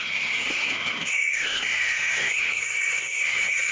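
Electric motor and gearbox of a kids' ride-on toy car whining at a high, steady pitch as it drives through loose sand. The pitch dips and recovers twice as the motor labours.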